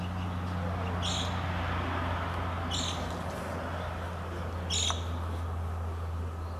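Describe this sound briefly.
Small birds calling in the trees.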